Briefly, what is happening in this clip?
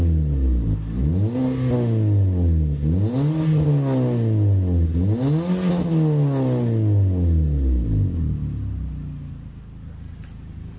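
Daihatsu Ayla 1.2's four-cylinder engine being revved through an aftermarket double muffler exhaust, in a run of quick throttle blips, each rising sharply and falling back more slowly.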